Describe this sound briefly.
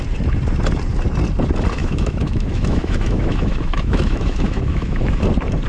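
Mountain bike descending a dirt and gravel trail: wind buffeting the camera's microphone over a steady low rumble of tyres on the ground, with frequent clicks and knocks as the bike rattles over bumps and stones.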